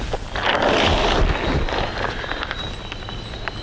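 Crinkling rustle of a silver reflective tarp being handled, loudest about a second in and then fading, with a few light clicks.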